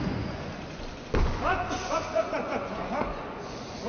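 A single heavy thud about a second in, a loaded barbell dropped onto the lifting platform after a clean-and-jerk attempt, followed by raised voices.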